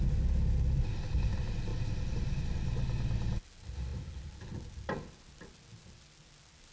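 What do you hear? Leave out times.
An engine running steadily, loud and low.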